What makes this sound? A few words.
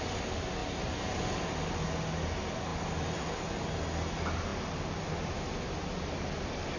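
train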